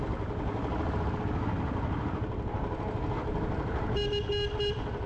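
Royal Enfield single-cylinder motorcycle running along a town road, with steady engine and road noise; near the end a vehicle horn beeps three times in quick succession.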